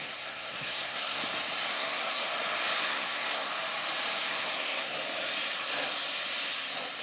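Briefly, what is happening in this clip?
Steady hiss of steam venting at the front cylinders of a small steam locomotive as it moves slowly forward.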